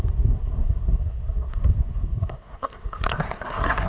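Wind buffeting the phone's microphone, a gusty low rumble ahead of an approaching rainstorm. Near the end, crackly rustling as the phone brushes through tall grass stalks.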